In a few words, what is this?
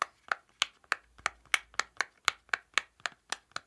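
pop-it toy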